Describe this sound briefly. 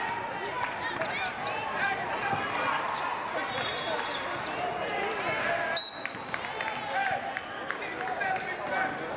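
Basketball being dribbled on a hardwood court in a large, echoing hall, with sneakers squeaking several times and a steady babble of players' and spectators' voices.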